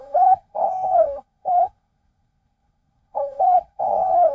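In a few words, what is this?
dove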